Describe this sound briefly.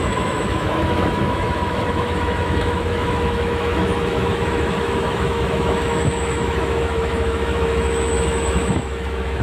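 Isuzu Elf light truck's diesel engine and road noise droning inside the cab while cruising at highway speed, with a steady whine over the drone.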